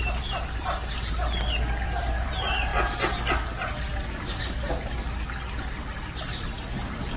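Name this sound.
duck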